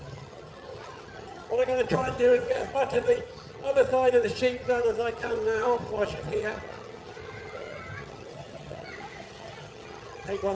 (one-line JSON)
{"title": "The Lambing Shed, Amners Farm, Burghfield, UK - Sheep shearing demonstration", "date": "2017-05-06 11:06:00", "description": "This the sound of Chris Webber demonstrating how a sheep is sheared. The sheep in question is a North Country Mule crossed with a Suffolk ram. The flock on this farm is full of wonderful sturdy little meat sheep, with incredible mothers, who produce many lambs and a lovely thick, strong woolly fleece. Chris said the Wool Marketing Board currently pay £5 per fleece which is very encouraging to hear. The demonstration was so interesting and inspiring - to me the skill involved in shearing a sheep is no ordinary task and I never tire of watching the process. Keeping the sheep docile and turning it around, all the while working over it with the buzzing clippers (that you can hear in this recording) and somehow managing to not cut the skin, look to me like a real feat. This is how all the wool in our jumpers is obtained - through this action - and it's beautiful to see it being well done.", "latitude": "51.42", "longitude": "-1.03", "altitude": "41", "timezone": "Europe/London"}